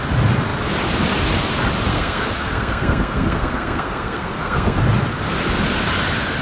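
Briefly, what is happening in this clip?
Gale-force wind and breaking sea on a sailing yacht at speed: a constant rush of wind and water.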